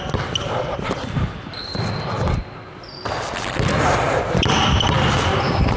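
A basketball being dribbled on a hardwood gym court, with irregular bounces and a brief lull a little before the middle.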